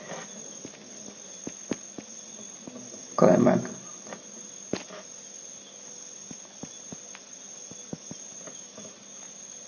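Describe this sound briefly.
A steady high-pitched trill runs under faint room tone.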